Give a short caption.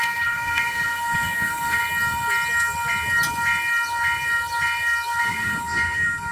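Western-Cullen-Hayes level crossing warning bells ringing in a fast, even rhythm as the crossing activates for an approaching train, over a low rumble.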